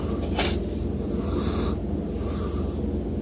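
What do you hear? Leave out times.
Thin wooden stick stirring wet Cement All mix in a plastic cup: faint, uneven scraping and swishing, with a few sharp clicks.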